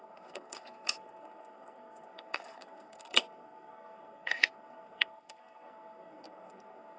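Scattered light clicks and taps as a clear blender cup is filled with tangerine segments and its lid is fitted and screwed on, about seven in all, over a faint steady hum.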